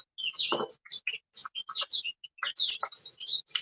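Small birds chirping: many short, high chirps following one another in quick succession.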